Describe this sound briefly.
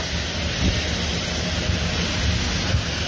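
Steady loud hissing rush of firefighting water spray on a burning building.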